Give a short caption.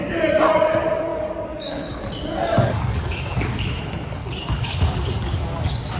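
Live court sound of youth basketball games in large gyms: a basketball bouncing on the floor amid indistinct voices of players and spectators.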